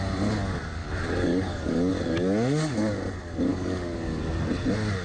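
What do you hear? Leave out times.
Honda CR125 dirt bike's two-stroke single-cylinder engine revving up and down as it is ridden along a sandy trail, the pitch rising and falling again and again as the throttle is worked.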